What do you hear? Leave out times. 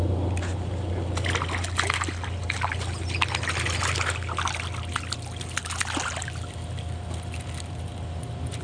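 A steady low engine drone that slowly fades.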